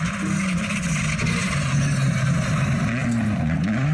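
Škoda Fabia rally car engine revving hard on a gravel stage. Its pitch dips and climbs back up twice as the driver lifts off and accelerates again.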